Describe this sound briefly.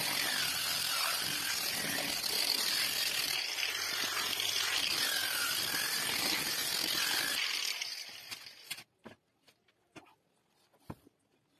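Electric handheld router cutting a decorative pattern into wood.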